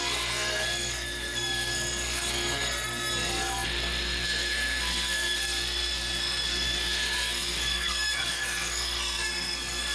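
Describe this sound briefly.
Table saw running and ripping a glued-up wooden panel, a steady machine whine under the noise of the blade cutting through the wood.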